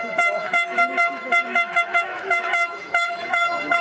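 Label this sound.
air horn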